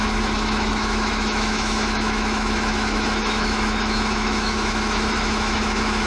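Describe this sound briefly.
Alstom Coradia LINT 41 diesel railcar idling at a station platform: a steady engine hum with one constant droning tone.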